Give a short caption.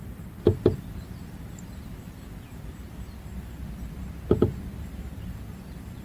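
Saffron finch knocking against a car's side mirror.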